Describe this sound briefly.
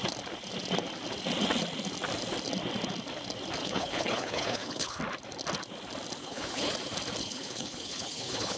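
Wind buffeting the microphone of a handlebar-mounted camera on a road bike ridden at speed, in uneven gusting surges, over the hiss of tyres on asphalt.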